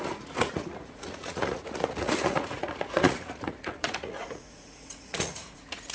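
Rustling and clicking as a wire bingo cage is lifted out of its cardboard box: cardboard and packaging scraping, with light rattles and clicks from the wire cage and one sharper knock about five seconds in.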